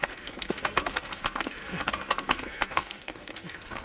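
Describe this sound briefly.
Irregular crunching and crackling of footsteps and movement through dry brush and gravel on a dirt trail, with clicks and knocks from the camera being jostled.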